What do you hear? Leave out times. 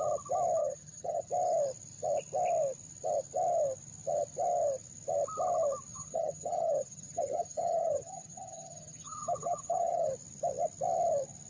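Spotted dove cooing.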